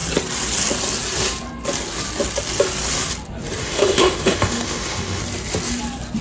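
Clear plastic bag crinkling and rustling around an electric egg cooker as it is handled and lifted from its cardboard box, with a short cluster of sharp clicks a little past the middle.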